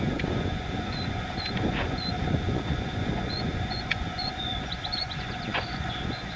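Low, steady wind rumble on the microphone, with a few faint high bird chirps scattered through the middle and a handful of light clicks.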